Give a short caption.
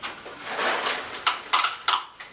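Rustling and light clattering in short, irregular bursts, from things being handled at a kitchen counter.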